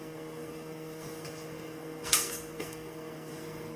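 A steady low hum with a few evenly spaced overtones, with one short hissing noise burst a little after two seconds in and a fainter tick soon after.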